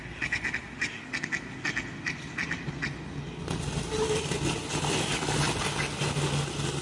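Mallards and feral pigeons on the ground make a fast, uneven series of short sharp sounds for about four seconds. After that a steady low rumble with hiss takes over.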